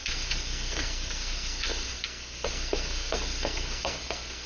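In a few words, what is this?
chalk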